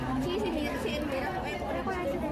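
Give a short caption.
Chatter of several women's voices talking at once, none of it clear enough to pick out as words, over a steady low background hum.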